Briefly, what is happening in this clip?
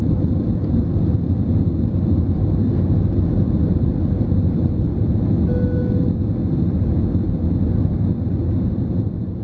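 Inside the cabin of an Airbus A320 on its takeoff roll and lift-off.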